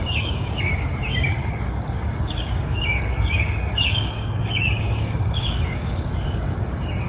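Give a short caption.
Outdoor ambience: a steady low rumble with many short, high chirps scattered irregularly throughout, over a thin steady high tone.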